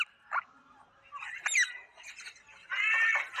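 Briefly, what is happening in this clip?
Alexandrine parakeet calling.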